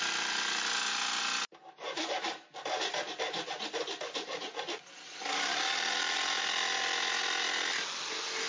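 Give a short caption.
Corded electric jigsaw cutting round holes through the thin steel top of an ammo can, running in stretches that stop and start several times.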